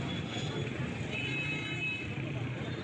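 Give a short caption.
Busy street traffic of motorcycles, their engines running close by, with a few short horn beeps and people talking in the background.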